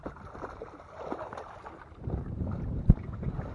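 Water splashing and sloshing as a hooked speckled trout thrashes at the surface beside a boat and is scooped up in a landing net. There is one sharp knock about three seconds in.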